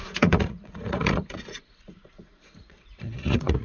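Knocks and clatter of fishing gear against a small boat's hull as a hooked fishing line is hauled in and coiled. A cluster of knocks comes in the first second and a half, then a quieter gap, then more knocks near the end.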